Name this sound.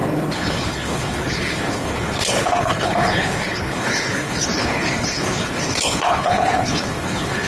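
snaps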